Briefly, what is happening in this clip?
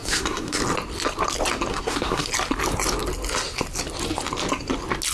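Close-miked eating of crispy fried chicken: the batter crunching and crackling with each bite, and chewing going on without a break.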